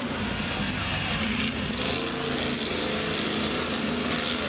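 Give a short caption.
Lifted pickup truck's engine revving hard on a dirt tuff-truck course, its pitch rising and falling repeatedly as the driver works the throttle over the jumps.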